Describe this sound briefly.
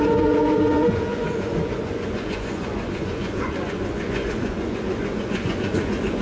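Horn of an ALCO WDG3a diesel locomotive sounding two blasts of several notes at once.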